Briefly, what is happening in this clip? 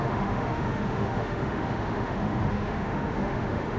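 Car driving at a steady pace: continuous engine and tyre road noise.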